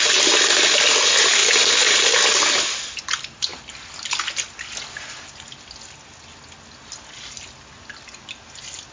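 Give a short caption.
Kitchen tap running into a pot of cooked rice vermicelli noodles in a stainless steel sink as they are rinsed.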